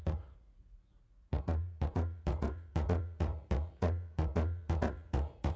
H2Orchester des Mobilen Musik Museums - Instrument Wassertrommeln - temporärer Standort - VW Autostadt
weitere Informationen unter
vw autostadt